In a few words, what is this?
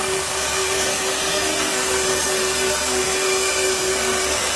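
pipe bevelling machine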